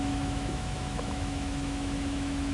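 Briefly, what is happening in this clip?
A struck meditation singing bowl ringing on with a steady low tone and fainter overtones, slowly fading away.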